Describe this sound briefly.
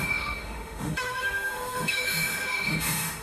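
Arcade & Attica steam locomotive #18, an Alco 2-8-0, working with its train.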